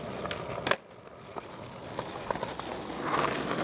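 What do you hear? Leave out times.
Skateboard wheels rolling on asphalt and concrete, broken by sharp clacks of tail pops and landings and by trucks grinding along concrete ledges, across several short clips that cut abruptly from one to the next.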